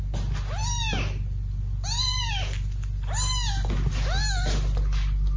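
A small kitten meowing four times, each call high-pitched and rising then falling, the calls a little over a second apart.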